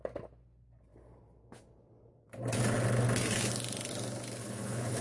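A few light knocks, then a little under halfway in a drill press switches on and runs with a steady hum, a sanding drum in its chuck rasping against a wooden slingshot fork held to it.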